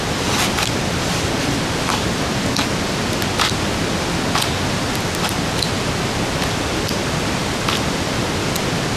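Glossy pages of a large art book being turned by hand: short, sharp paper flicks and taps, roughly one a second, over a steady background hiss.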